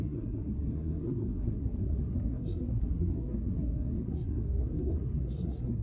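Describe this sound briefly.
Steady road and engine rumble inside a car cruising on a highway, with a voice speaking faintly under the noise throughout.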